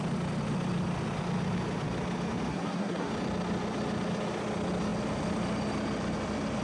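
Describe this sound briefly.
Diesel engine of a John Deere 5115M tractor idling steadily, heard up close.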